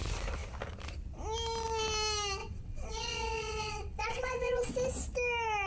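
A young child's voice making four long, high-pitched whining calls, each falling a little in pitch, in pretend play for a toy dog, after a brief rustle of handled toys.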